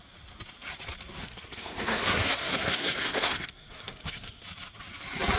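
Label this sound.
window covers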